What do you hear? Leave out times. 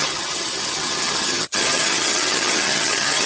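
Automatic lock-cylinder sanding machine running, its abrasive belts grinding the ends of brass cylinder housings: a steady rasping machine noise.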